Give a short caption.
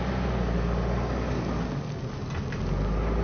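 JCB backhoe loader's diesel engine working, its revs rising and falling as the machine drives back and forth grading a dirt road with its front loader bucket.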